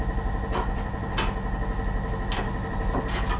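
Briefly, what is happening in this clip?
A machine running steadily.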